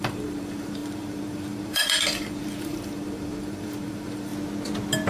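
Metal spoon clinking against a glass bowl as a salad is stirred: one sharp clink about one and a half seconds in, and a few light taps later. A steady low hum runs underneath.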